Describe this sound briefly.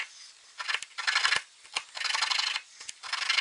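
Needle file scraping in a dozen or so short strokes, filing down a small clock-motor part so it fits better.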